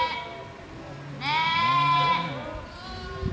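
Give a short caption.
A flock of sheep and goats bleating.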